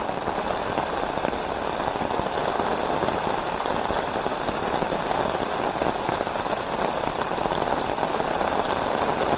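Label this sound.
rain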